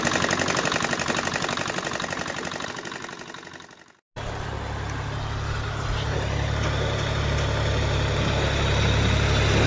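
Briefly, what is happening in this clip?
Tractor diesel engines running in mud, in three separate clips.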